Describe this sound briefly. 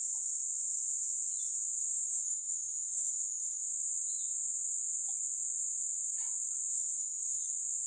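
Steady high-pitched insect chorus without a break.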